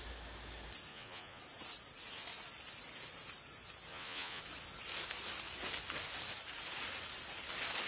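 Loud chorus of cicadas: a steady, high-pitched drone with a hiss above it, starting suddenly about a second in.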